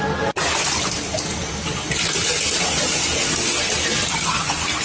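Fresh water poured from a plastic basin into a small glass fish tank, splashing onto the gravel during a water change. The pouring is strongest around the middle.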